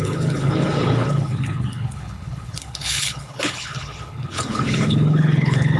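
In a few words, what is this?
vehicle engine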